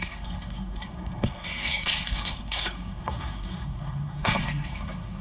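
Footsteps on wet wood-chip mulch, with two sharp knocks and some metallic clinking from the welded-wire garden fence.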